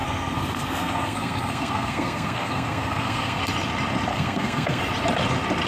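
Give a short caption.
Steady outdoor background noise with a few light knocks in the latter half.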